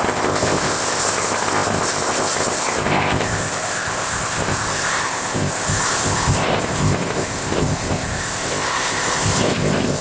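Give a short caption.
Ilyushin Il-76 cargo jet running on the ice runway, a steady rush with a thin high whine over it, mixed with wind buffeting the microphone.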